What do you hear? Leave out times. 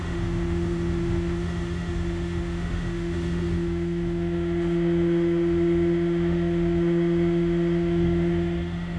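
A work truck's engine running at idle.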